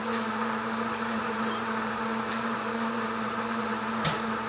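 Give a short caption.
Pampered Chef Deluxe Cooking Blender running steadily on its one-minute smoothie program, blending the freshly cooked lemon curd smooth: an even motor whine over a strong low hum.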